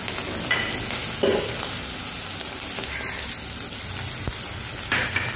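Chopped green chillies, garlic and ginger frying in a little oil in a nonstick pan: a steady sizzle. A wooden spatula stirs through it, scraping and knocking against the pan a few times, most sharply about one and a half seconds in.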